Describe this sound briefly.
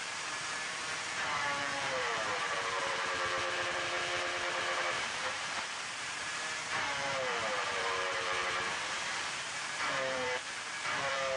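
Ski-Doo Blizzard's single-cylinder Rotax 277 two-stroke engine being blipped on the throttle again and again.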